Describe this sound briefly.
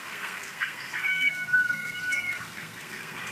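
Recorded cats meowing, played from a laptop speaker.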